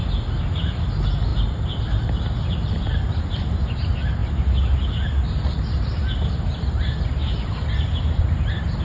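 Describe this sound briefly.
Small birds chirping in many short calls all through, over steady low background noise.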